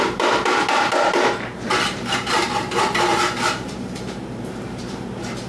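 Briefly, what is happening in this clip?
Kitchen utensils and dishes clinking and clattering.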